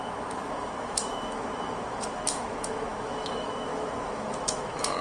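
Small, sharp, irregular clicks of plastic pony beads, about six over a few seconds, as they are picked off the edge of a peyote-stitch kandi panel. A faint steady hiss runs underneath.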